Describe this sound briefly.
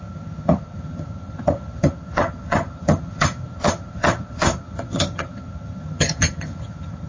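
Dead blow hammer tapping the head of an Optimum BF20L milling machine to nudge it into tram.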